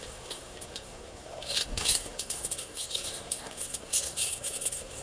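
Light, irregular clinks and clicks of dishes and utensils being handled on a table, starting about one and a half seconds in.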